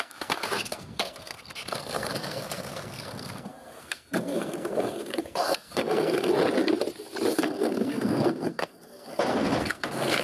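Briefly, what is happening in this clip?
Skateboard wheels rolling on pavement, with the sharp cracks of tails popping and boards landing, and boards grinding and sliding along concrete and wooden ledges, over several short clips.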